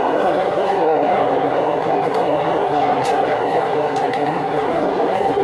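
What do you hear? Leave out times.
Diesel railcar running at speed through a tunnel, a steady rumble of engine and wheels on rail heard from inside the front cab.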